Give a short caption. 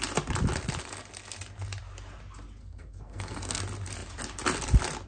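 Plastic packs of wet wipes and cleaning cloths crinkling and rustling as they are handled and pulled out of a fabric storage case, with a few soft knocks.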